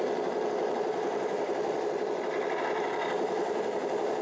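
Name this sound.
RC vehicle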